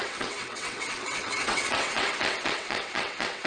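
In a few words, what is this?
power hammer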